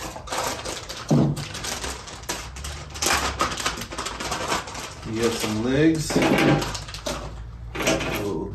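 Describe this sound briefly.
Plastic wrap and a small plastic parts bag crinkling and rustling as they are handled and pulled off a scale platform.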